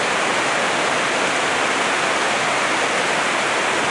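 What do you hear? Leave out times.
Heavy rain falling steadily, a continuous even hiss that holds the same strength throughout.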